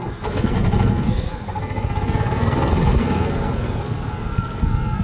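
Golf cart running along: a steady low rumble with a faint steady whine over it.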